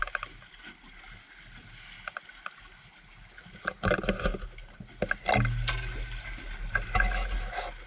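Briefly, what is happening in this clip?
Small fishing boat's hull slapping on choppy waves.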